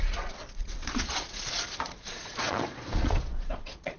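Crinkling and tearing of a trading-card hobby box's plastic wrap and its wrapped card packs as they are pulled out of the box and set down. There is a dull knock at the start and sharp crackles about a second in and near three seconds in.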